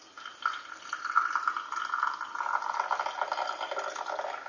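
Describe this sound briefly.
Hot water pouring steadily from a kettle into a glass mug.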